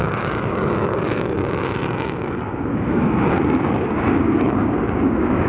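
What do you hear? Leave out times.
F-22 Raptor's twin turbofan jet engines rumbling steadily as the fighter passes and climbs away, with a slowly shifting, phasing tone.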